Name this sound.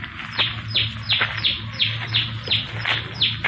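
bird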